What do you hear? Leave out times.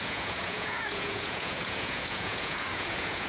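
Heavy rain falling steadily, a constant hiss with scattered sharper ticks of single drops striking nearby surfaces.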